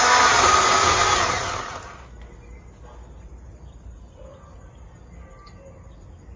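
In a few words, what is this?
chainsaw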